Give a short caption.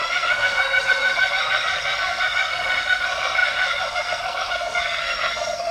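Laughing kookaburra calling.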